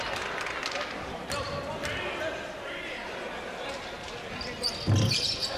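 A basketball bouncing a few times on a hardwood gym floor over a low murmur of the arena crowd. A short shout comes near the end.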